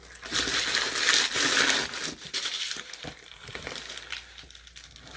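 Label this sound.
paper wrapper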